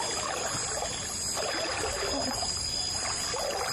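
Legs wading through shallow river water: irregular sloshing and swishing.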